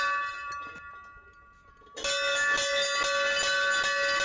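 Hanging brass temple bell struck once and left ringing with several steady tones that slowly fade. About two seconds in it is struck hard again, then rung over and over, several strikes a second, keeping up a loud continuous ring.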